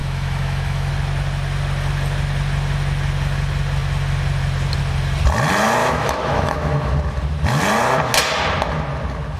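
2018 BMW M5 (F90)'s twin-turbo 4.4-litre V8 idling steadily, then revved hard twice, about five and a half and seven and a half seconds in. Each rev climbs quickly and drops back to idle.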